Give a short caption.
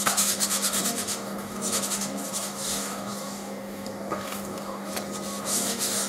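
Salt shaker being shaken over raw chicken breast: quick, faint, scratchy rattles of salt grains in several bursts of shakes, over a steady low hum.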